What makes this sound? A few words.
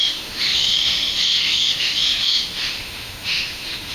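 birds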